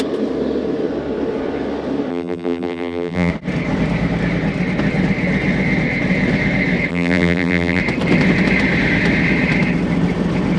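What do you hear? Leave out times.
Light helicopter's engine and rotor running, heard from inside the cockpit as a steady hum.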